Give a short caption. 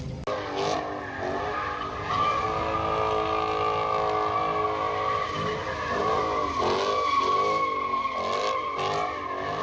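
A car doing donuts on asphalt, its tyres squealing in a steady high screech.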